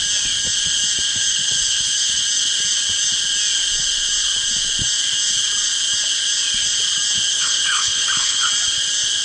Crickets in forest. Mono track. Recorded on field in Nilgiri forests in India.
frogs, field-recording, forest, ambient, india, ambiance, western-ghats, morning, ambience, crickets, nature, nilgiris